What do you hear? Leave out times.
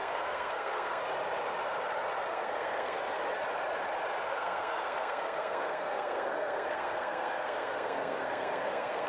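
Open coal gondola wagons of a freight train rolling past close by: a steady clatter of wheels over the rail joints with now and then a faint wheel squeal.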